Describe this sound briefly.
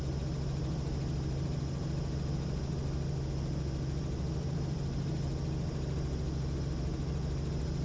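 Helicopter engine and rotor running steadily: a constant low hum with an even rush of noise above it, holding the same pitch and level throughout.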